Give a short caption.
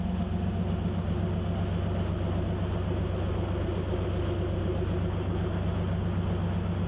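Motorboat engine running steadily under way, a low drone over the rush of water.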